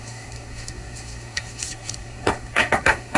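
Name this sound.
card handling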